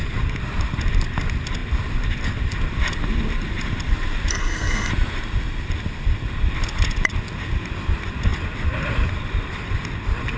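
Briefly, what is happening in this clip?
Wind buffeting a chest-mounted action camera's microphone, with road rumble, while a bicycle is ridden fast.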